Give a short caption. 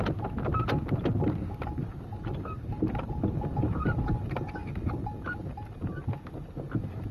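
Irregular creaking and knocking of a camel's wooden saddle and tack as the camel walks, over a low rumble of wind on the microphone.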